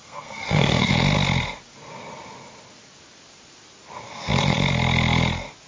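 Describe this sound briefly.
A person snoring in an even rhythm.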